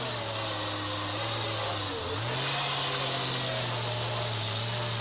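Off-road buggy's engine revving hard as the buggy climbs a steep rocky slope. The revs dip about two seconds in, rise again and hold, then dip once more near the end.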